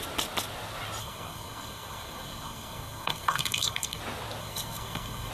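Eggs being cracked into a well of flour in a metal bowl: a few light taps near the start, then a quick run of sharp cracking clicks about halfway through.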